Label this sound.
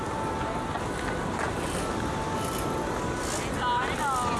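outdoor ambience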